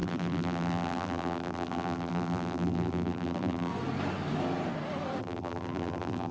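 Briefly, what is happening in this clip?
Several demolition-derby vans' engines running hard and revving, their pitch stepping up and down as the drivers accelerate and back off.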